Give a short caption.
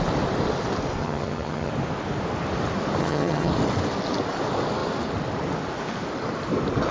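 Sea waves washing against shoreline rocks, a steady wash that swells a few times, with wind buffeting the microphone.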